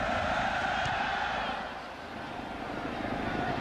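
Stadium crowd cheering through a kickoff, the noise easing a little midway and swelling again.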